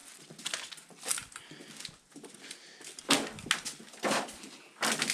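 Footsteps crunching and scraping over debris and rubble on a floor, an irregular run of short crunches with several louder ones in the second half.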